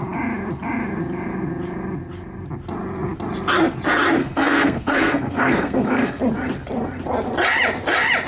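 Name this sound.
dog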